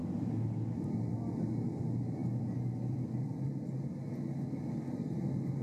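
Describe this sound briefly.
Steady roar of a Boeing 767-300ER's engines and airflow heard inside the passenger cabin during descent.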